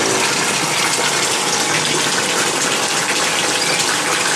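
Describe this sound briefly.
Water pouring steadily from a pipe into a concrete fish pond, a continuous splashing gush with a few faint clicks.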